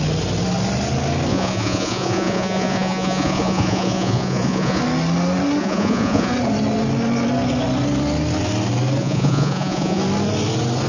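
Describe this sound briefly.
Several racing motorcycles accelerating away one after another, their engines revving up through the gears. The pitch climbs, drops at each shift and climbs again, over and over, with the engines overlapping.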